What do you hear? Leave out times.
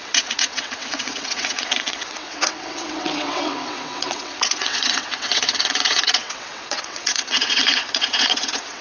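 Small screws being undone from the metal top panel of a Radiac Survey Meter No 2 with a screwdriver: scattered clicks, scrapes and light metallic clinks from the driver and the metal parts being handled.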